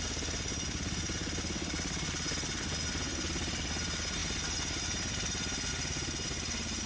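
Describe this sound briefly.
Helicopter turbines and rotor running at take-off power as the helicopter lifts off and hovers low over the pad. A steady high turbine whine sits over the rotor noise.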